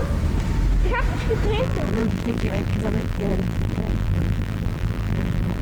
Berlin: Vermessungspunkt Friedel- / Pflügerstraße - Klangvermessung Kreuzkölln ::: 09.12.2010 ::: 16:05